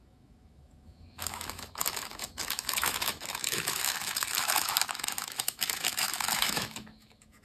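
Thin clear plastic bag crinkling as a wireless mouse is pulled out of it: a dense crackling rustle starting about one and a half seconds in and lasting about five seconds, then stopping.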